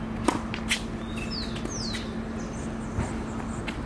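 Tennis rally on a hard court: sharp pops of the ball off racket strings and off the court, the loudest two about half a second in, then a few fainter knocks later.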